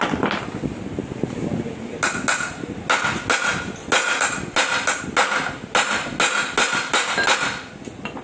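Hand hammer striking a universal joint's metal cross and bearing caps on a wooden block. A few blows come early, then a quick run of about three a second, each with a short metallic ring, stopping shortly before the end.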